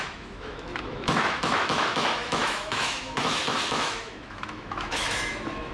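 Airsoft gas-blowback pistols firing rapid strings of sharp shots, with a short break about two thirds of the way through.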